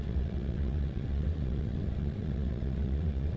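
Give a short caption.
Jet airliner cabin noise: a steady drone from the engines and the air rushing past the fuselage, strongest in the low range and unchanging in level.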